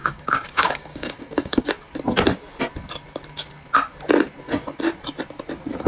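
A stick of edible clay being bitten and chewed close to the microphone: irregular sharp crunches and snaps, the loudest bites about two and a half, four and six seconds in.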